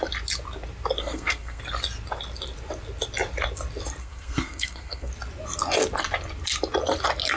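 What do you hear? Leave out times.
A person chewing Nigerian vegetable soup with fufu, eaten by hand: wet chewing, lip smacks and sharp mouth clicks, irregular and frequent, coming thicker at several points.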